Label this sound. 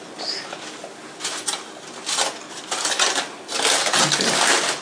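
aluminium foil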